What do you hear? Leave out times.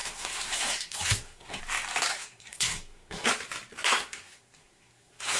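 A cardboard box of trading-card packs is opened and its foil packs pulled out and set down, with sharp knocks and rustles.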